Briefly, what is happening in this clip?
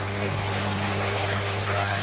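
Whirlpool bathtub with its jets running: water churning and bubbling over a steady low hum.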